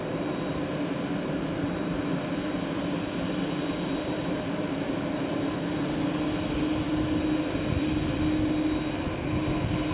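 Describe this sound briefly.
Boeing 767 freighter's twin jet engines running at taxi idle: a steady whine made of several held tones.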